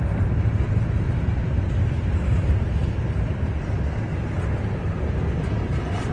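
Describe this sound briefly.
Freight cars rolling past at close range with a steady low rumble of wheels on rail.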